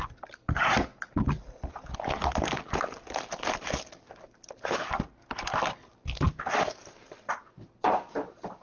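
Shrink wrap being ripped and crinkled off a Panini Plates & Patches hobby box of football cards while the cardboard box is handled: an irregular run of crackles, rips and light knocks.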